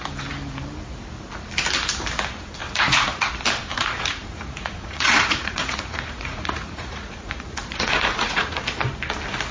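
Clear plastic wrapping crinkling and rustling as it is peeled off a large printed doll backdrop, coming in bunches of crackles, with one sharp crackle about five seconds in.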